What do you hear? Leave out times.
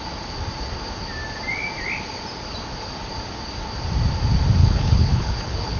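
Steady high-pitched insect trilling.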